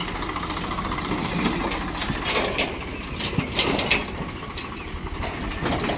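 Tractor engine running steadily under load as it drives a PTO-powered soil-loading machine that lifts soil into a trolley. A few sharp clacks and rattles of the working machine come near the middle.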